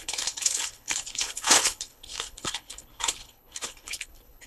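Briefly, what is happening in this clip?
A trading card pack's wrapper being torn open and crinkled.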